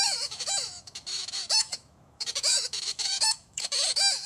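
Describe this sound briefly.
Squeaky rubber ball toy squeaking over and over as a dog chomps on it: rapid runs of high squeals broken by short pauses.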